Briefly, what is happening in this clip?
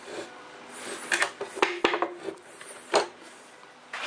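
Irregular clinks and knocks of metal being handled on a workbench: aluminium spacers and clamps being taken off and a steel drawer slide being shifted, some strikes ringing briefly.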